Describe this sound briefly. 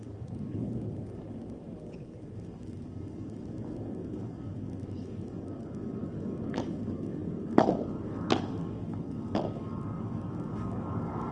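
Padel rally.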